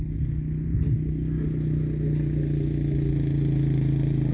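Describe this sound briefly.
Firefighting air tanker flying overhead: a steady engine drone that slowly grows louder.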